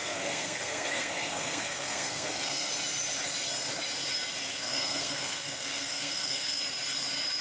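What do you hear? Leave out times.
Grain hopper wagons rolling past on the rails: a steady rush of wheels on track, with thin, high wheel squeals that come and go.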